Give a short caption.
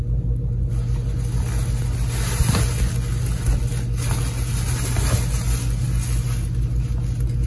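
A steady low hum, with a few faint rustles of a fabric cat tunnel as a cat grabs and kicks a toy inside it.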